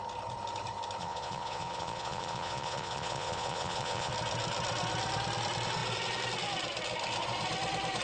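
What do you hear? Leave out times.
Tailoring sewing machine stitching a double-fold seam.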